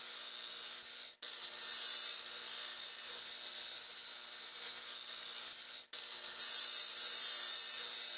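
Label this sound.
hiss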